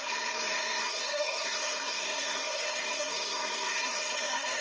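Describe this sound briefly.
Metabo KFM 15-10 F edge milling machine running under load, its cutter milling a bevel along the edge of a thick steel plate. A steady, unbroken whine with a constant tone over the cutting noise.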